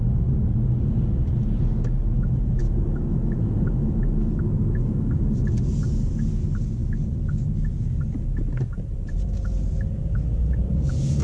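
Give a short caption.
Kia XCeed 1.6 CRDi four-cylinder turbodiesel and road noise heard from inside the cabin while driving: a steady low rumble.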